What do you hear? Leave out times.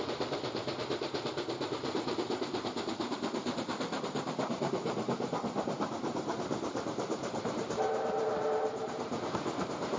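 A steam locomotive working a train of coaches approaches, its exhaust beats and running noise growing steadily louder.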